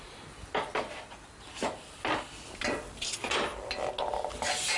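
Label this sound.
aluminium parts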